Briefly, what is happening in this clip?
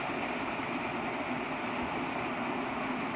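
Steady rush of water pouring down a shallow dam spillway below a small waterfall, splashing around people lying in the flow.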